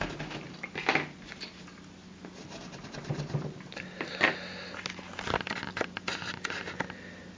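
A 3D-printed bar of graphite-filled conductive PLA dragged across paper like a pencil. It makes a run of uneven scratchy strokes and small taps, marking like a hard HB pencil.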